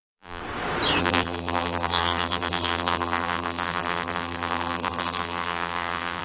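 Replica Märklin model steam engine running fast on compressed air, starting about half a second in: a steady hissing buzz from the air exhausting and the spinning flywheel. A few short, faint high chirps sound over it.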